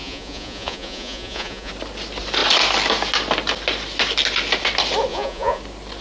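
Paper being handled: a run of sharp crinkling crackles lasting about three seconds, loudest at the start.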